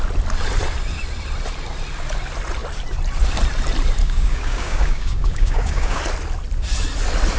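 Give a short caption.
Wind buffeting the microphone in uneven gusts, over the wash of river waves lapping at the bank.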